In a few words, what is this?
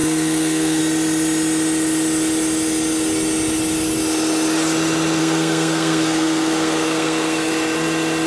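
sawmill engine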